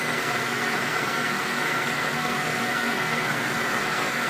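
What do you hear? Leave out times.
Metal lathe running steadily under a turning cut, the cutting tool taking metal off a slender bar held in the chuck. A mild chatter of the tool against the thin workpiece sounds over the hum of the machine.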